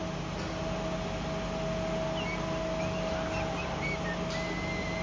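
Steady hum of a robot-tended CNC lathe cell, with faint short rising and falling servo whines as the industrial robot arm swings toward the lathe, then a sudden sharp pneumatic hiss right at the end.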